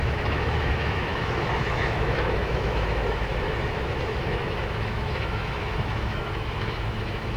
Ta'Zuta quarry, Dingli, Is-Siġġiewi, Malta - quarry ambience
Ta'Zuta quarry, operates a ready mixed concrete batching plant and a hot asphalt batching plant, ambience from above
(SD702, DPA4060)